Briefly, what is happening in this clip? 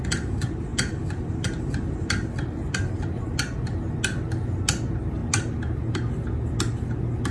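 Knife edge being honed on a KME guided sharpener with a 1-micron (16,000 grit) abrasive.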